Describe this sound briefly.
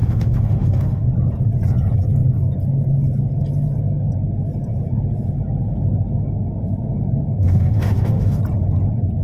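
Steady low rumble of a moving vehicle's engine and tyres, heard from inside the cabin.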